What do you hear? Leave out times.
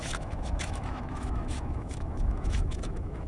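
Footsteps crunching and scraping irregularly on a rocky mountain path, with wind rumbling on the microphone.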